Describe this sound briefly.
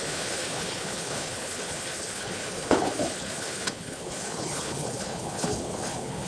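Puffer fish pieces frying in a nonstick wok over a gas flame: steady sizzling.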